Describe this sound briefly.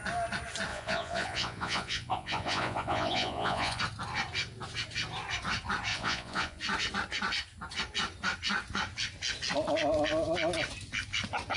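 A flock of backyard chickens clucking busily around their feeder.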